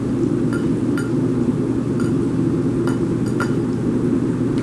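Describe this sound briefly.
A tabby cat eating off a ceramic plate, its teeth and tongue knocking the plate in about seven small ringing clinks, over a steady low hum.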